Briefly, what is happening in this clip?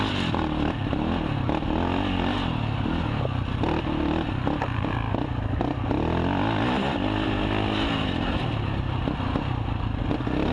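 KTM 450 XC quad's single-cylinder four-stroke engine under race load, revving up and down again and again as it is ridden hard along a wooded trail.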